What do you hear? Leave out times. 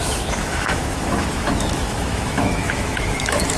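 Scattered light knocks and clicks of a wooden pole-climbing step board and its strap against a power pole as a lineman climbs it.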